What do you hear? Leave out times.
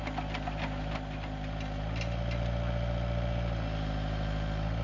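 Kubota 2.4-litre four-cylinder diesel engine of a 2008 Bobcat 430G compact excavator running.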